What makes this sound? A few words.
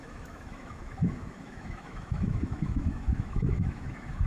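rumble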